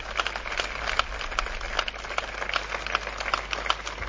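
Audience applauding, many hands clapping at once, steady throughout with a few sharper single claps standing out.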